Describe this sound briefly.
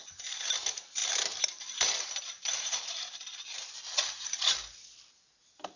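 Coiled heating-element wire being pulled out of the grooves of a ceramic hotplate base with pliers: irregular metallic jingling, scraping and clicking of the wire spring against the ceramic, in short stretches with brief pauses.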